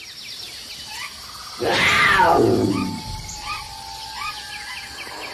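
A big cat roars once about one and a half seconds in, one loud call falling in pitch, over a background of birds chirping and trilling, with a held whistle near the end.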